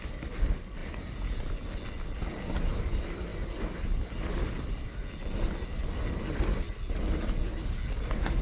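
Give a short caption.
Canyon Spectral full-suspension mountain bike descending fast on a dirt trail: a continuous low rumble of tyres and wind on the microphone, with frequent short rattles and knocks from the bike over bumps and roots.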